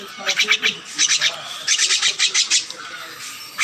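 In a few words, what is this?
myna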